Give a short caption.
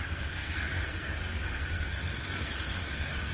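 Yamaha Fazer 250's single-cylinder engine running steadily under load on an uphill climb, with wind rumbling on the microphone.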